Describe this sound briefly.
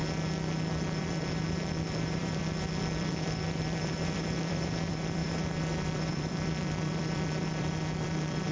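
DJI Phantom quadcopter hovering, its motors and propellers making a steady, unchanging hum with a hiss over it, heard from a camera mounted on the drone itself.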